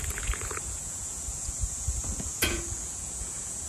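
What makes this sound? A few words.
pouring liquid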